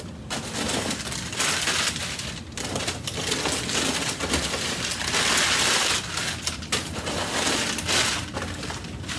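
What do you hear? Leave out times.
Crumpled newspaper packing rustling and crinkling as it is pulled out of a cardboard box and handled.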